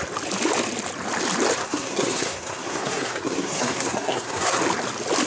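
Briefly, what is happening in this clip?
Seawater sloshing and lapping right at the microphone, which is held just above the surface.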